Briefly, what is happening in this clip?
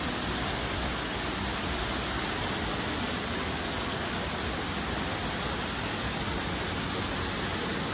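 Large waterfall pouring over rock into a pool: a steady rush of falling water.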